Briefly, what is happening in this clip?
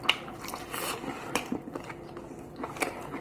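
A person biting and chewing crispy fried chicken wings, tearing the meat off the bone, with irregular crunching clicks throughout.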